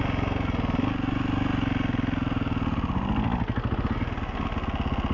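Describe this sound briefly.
KTM 450 EXC enduro motorcycle's single-cylinder four-stroke engine running steadily as the bike rides a dirt trail.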